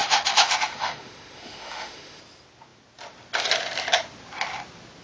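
Small crackers rattling and clattering in a small cup, in two bursts of quick clicking a few seconds apart.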